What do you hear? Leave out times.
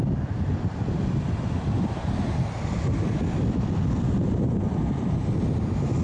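Low, steady rumble of jet aircraft engines under heavy wind buffeting on the microphone.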